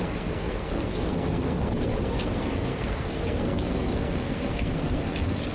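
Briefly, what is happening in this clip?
Steady rain of a thunderstorm, a continuous hiss with many small drop ticks.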